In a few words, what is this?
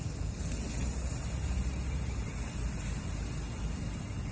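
garden hose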